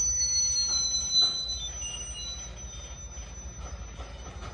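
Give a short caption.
Train cars rolling past with their steel wheels squealing on the rails.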